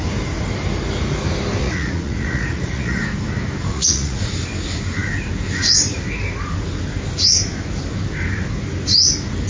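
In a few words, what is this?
bird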